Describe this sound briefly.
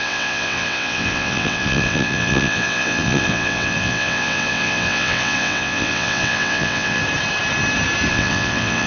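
Engine-driven machinery on a service truck running steadily.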